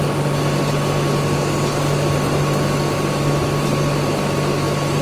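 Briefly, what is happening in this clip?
Steady low hum with an even hiss, the background noise of the room.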